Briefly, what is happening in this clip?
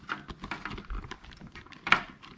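Kitchen handling sounds from rice paper spring roll wrapping: light, irregular clicks and rustles of hands dipping a rice paper wrapper in water and laying it on a metal tray.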